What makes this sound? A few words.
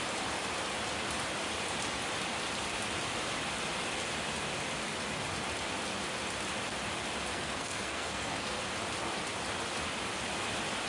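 rain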